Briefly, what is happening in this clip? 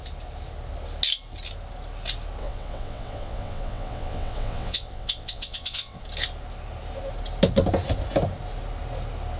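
Small metallic clicks and rattles from a hand wire crimping/stripping tool and wiring being worked.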